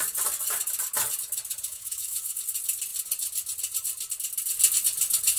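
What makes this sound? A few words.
paint mixer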